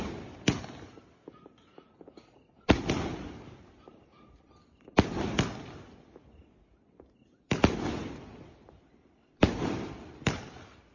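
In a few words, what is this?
fireworks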